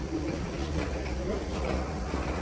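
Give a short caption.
Steady low rumble and clatter of passengers and wheeled carry-on bags moving along an airport jet bridge.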